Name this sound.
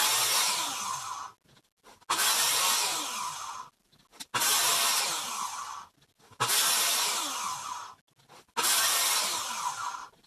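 circular saw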